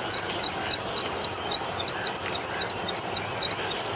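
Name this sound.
animal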